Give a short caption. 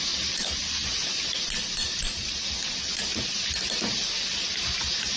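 Metal spoon stirring a chilli dipping sauce in a small ceramic bowl.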